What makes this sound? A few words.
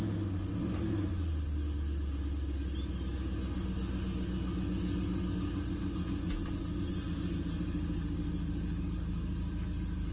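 car engine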